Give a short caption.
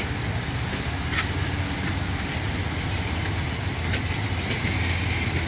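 SRT diesel railcar set passing slowly at close range: its diesel engines running with a steady low hum, with a few sharp clicks from the wheels over rail joints and points.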